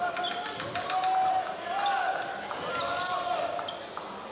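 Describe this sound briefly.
Live basketball game sound in a large arena hall: a basketball bouncing on the hardwood court amid indistinct shouts and chatter from players and spectators, all with a hall echo.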